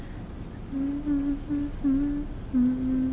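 A woman humming a short, wordless tune in a few brief notes, starting about half a second in; the last, longer note dips in pitch near the end and rises again.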